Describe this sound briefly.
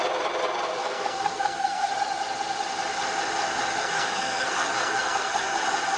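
Milling machine running in back gear at about 250 RPM as a coarse roughing end mill cuts a deep pocket in a metal plate: a steady mechanical running noise of the spindle and gearing mixed with the rattle of the cut.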